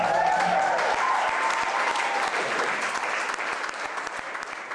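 Audience applauding, with cheering whoops over the clapping in the first couple of seconds; the applause then gradually dies down.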